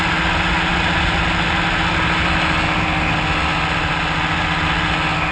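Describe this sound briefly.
Powered paraglider trike's engine running steadily in flight, with a broad rush of air.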